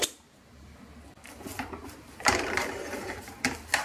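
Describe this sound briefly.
A spatula stirring chopped onion in a nonstick frying pan. A few light knocks come first.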